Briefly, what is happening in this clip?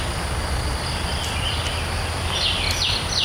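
Insects calling in a forest.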